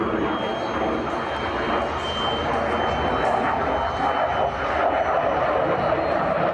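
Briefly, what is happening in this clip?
A Dassault Rafale fighter's twin jet engines making loud, continuous jet noise as it manoeuvres through its display.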